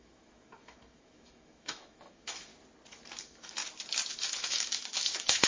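Foil trading card pack being opened and handled: a couple of separate crackles, then a quickening run of rapid crinkling clicks from the wrapper and cards that grows louder over the last few seconds.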